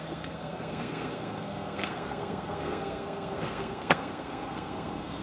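Steady motor hum with several constant tones over a soft outdoor hiss, broken by one sharp click a little past three and a half seconds in.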